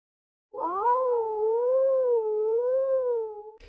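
A wolf howl: one long call that rises at the start, then wavers slowly up and down, starting about a second in and fading out near the end.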